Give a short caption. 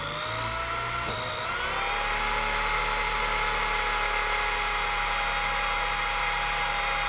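Electric drill with a hole saw cutting a spigot hole through the wall of a plastic rain barrel.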